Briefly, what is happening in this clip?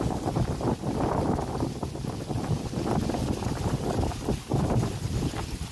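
Wind buffeting the microphone: an uneven, gusting low rumble.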